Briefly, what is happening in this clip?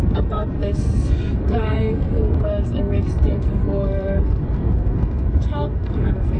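Steady low rumble of road and engine noise heard inside a moving car's cabin, under a woman's talking.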